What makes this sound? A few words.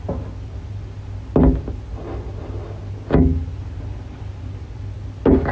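knock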